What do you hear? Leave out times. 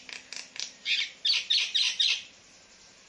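Common myna calling: a quick run of about ten harsh notes that grow louder.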